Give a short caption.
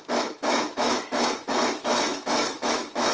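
Countertop blender pureeing diced tomatoes with dried spices into a no-cook pizza sauce.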